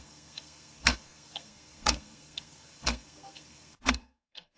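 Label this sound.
clock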